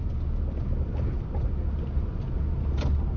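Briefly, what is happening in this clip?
Heavy goods truck's engine and running gear heard from inside the cab as the truck rolls at low speed: a steady low drone.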